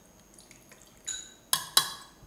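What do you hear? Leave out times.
A spoon clinking against a glass bowl and a stainless-steel mixer-grinder jar as soaked rice is spooned in: a few sharp clinks that ring briefly.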